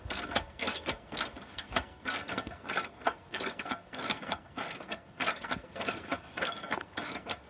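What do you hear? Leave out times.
Hand socket ratchet on an extension bar turning a fastener.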